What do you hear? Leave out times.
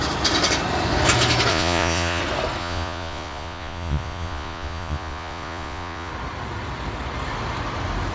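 Steady city street traffic rumble.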